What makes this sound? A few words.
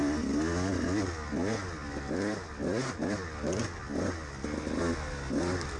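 dirt bike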